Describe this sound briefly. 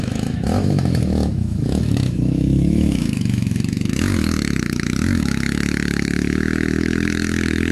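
Motorcycle engines running and revving, a dense steady drone.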